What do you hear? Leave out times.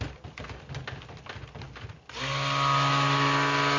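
Immersion stick blender pulsed in a tub of cold-process soap batter: three short bursts of motor whine.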